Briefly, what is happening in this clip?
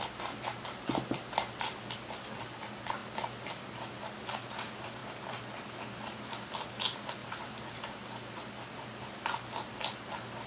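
Rex rabbit chewing crisp leafy greens, a quick crunching in runs with short pauses.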